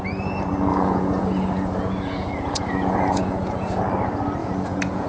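Outdoor background by the water: a steady low hum and rumble, with a few short high falling bird peeps and several sharp clicks.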